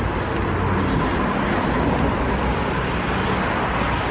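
Steady street noise with a low traffic rumble.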